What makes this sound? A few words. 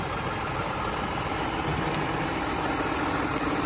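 tractor engine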